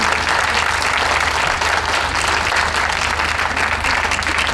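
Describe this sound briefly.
Spectators' applause, many hands clapping at once; it starts abruptly and holds steady.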